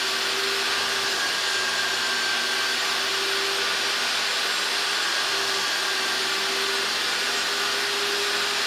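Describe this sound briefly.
Sandia carpet extractor running steadily, its plastic wand drawn across a fabric car floor mat to suck out sprayed-on foaming carpet cleaner. It gives a constant suction rush with a slightly wavering motor hum.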